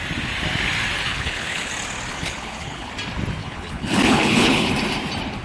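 Street traffic on a multi-lane city road, with one vehicle passing close and loud about three and a half seconds in.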